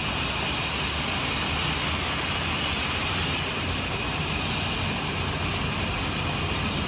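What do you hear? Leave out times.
Steady low rumble of road traffic with a faint hiss above it, without distinct events.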